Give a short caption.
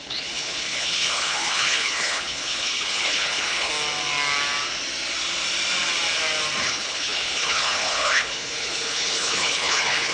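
Handheld electric disc sander running as it sands a carved wooden door panel.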